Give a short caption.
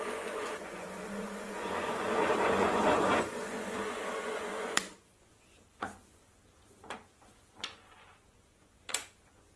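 A milling machine's spindle runs while a drill cuts a hole through a metal block held in the machine vise.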